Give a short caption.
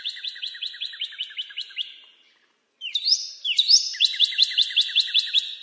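Northern cardinal singing.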